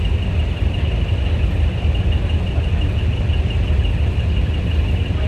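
A truck engine idling, giving a steady low rumble with a faint steady high whine over it.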